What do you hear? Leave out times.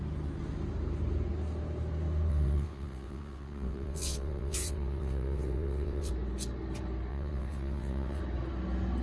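Passing street traffic making a low rumble that swells and fades, under the softer rubbing and brushing of a shoe shine on leather shoes, with a few sharp clicks.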